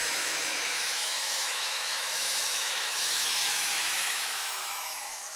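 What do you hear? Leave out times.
Handheld grinder with a polishing pad running against the mitered edge of a porcelain tile, a steady high whir and gritty rubbing hiss as the edge is smoothed.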